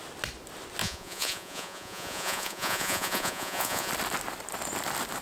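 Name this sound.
hatchet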